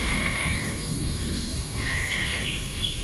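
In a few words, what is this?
birds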